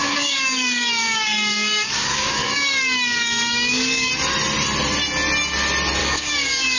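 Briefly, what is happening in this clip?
Electric hand planer running and cutting wood in repeated strokes.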